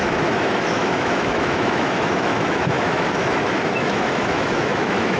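A steady, even rushing hiss with no distinct events in it.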